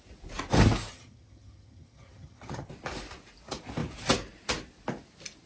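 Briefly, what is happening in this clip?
A cat at play knocking and thumping against things: irregular knocks and light clicks.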